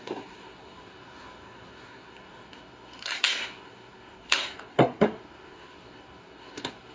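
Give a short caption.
Gaffer tape being pulled off its roll and torn, with hands knocking and pressing it onto a cardboard box.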